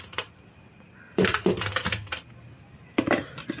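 Sharp metallic clinks and knocks of a tin can and a trowel against a steel mortar pan: a few near the start, a quick cluster around the middle and one more near the end.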